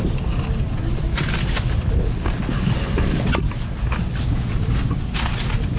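Steady low rumble inside a Shinkansen bullet-train carriage arriving at a station, with scattered clicks and knocks as passengers stand and handle their bags.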